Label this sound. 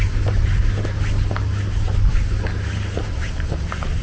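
footsteps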